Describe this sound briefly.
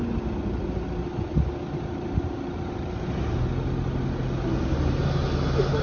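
Car engine and road noise through an open car window.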